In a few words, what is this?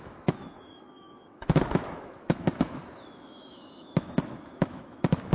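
fireworks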